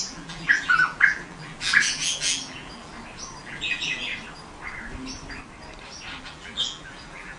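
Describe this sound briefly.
Fieldfare calling in several short bursts of chirps.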